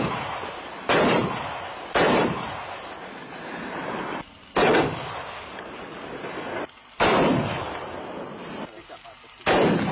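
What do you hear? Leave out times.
Gunfire in a ballistic test on an armored car.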